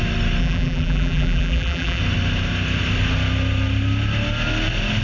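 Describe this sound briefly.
Race car engine pulling hard at speed on a track lap, its pitch falling and climbing again as the revs change through the corners, with a steady rush of wind and road noise on the bonnet-mounted camera.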